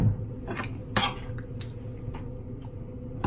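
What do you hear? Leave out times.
Metal spoon knocking, clinking and scraping against a frying pan while scooping cooked filling into a hollowed round courgette.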